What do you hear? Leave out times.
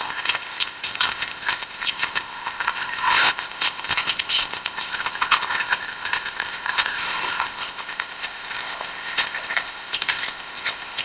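Painter's tape being pulled off the roll, torn and pressed along the wooden edges of a dresser's drawer openings: irregular crackles, rips and light taps.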